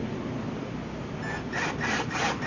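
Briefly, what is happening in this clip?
Cordless drill driving a screw into a wooden floor timber.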